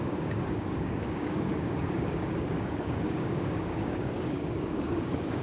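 Sea surf breaking and washing over a rocky shore, with wind blowing across the microphone: a steady low noise throughout.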